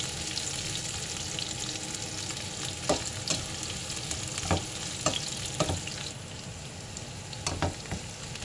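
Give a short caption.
Sliced onions and garlic sizzling in hot oil in a frying pan, loudest just after the onions go in and slowly quieting, with occasional sharp clicks of a spatula stirring against the pan.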